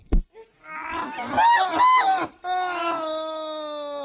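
A single sharp zap about a third of a second in, from an electric flyswatter's charged grid touched to a person's head. A person then cries out, first in a wavering yelp and then in one long wail that slowly falls in pitch.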